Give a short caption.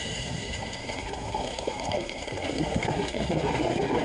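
Scuba breathing through a regulator underwater.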